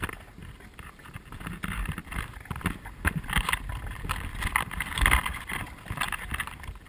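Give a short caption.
Rustling, scuffing and small knocks of a person clambering along a rocky bank, with clothing and footsteps close to a head-mounted camera's microphone.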